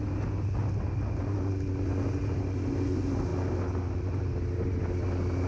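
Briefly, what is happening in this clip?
Kawasaki Z900's inline-four engine running at a steady cruise while the bike is ridden through traffic, with wind noise on the microphone.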